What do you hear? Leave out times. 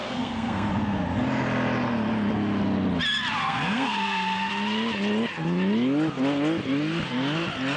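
Drift cars sliding through corners, their engines revving hard in repeated rising and falling sweeps, with tyres squealing and skidding on the asphalt.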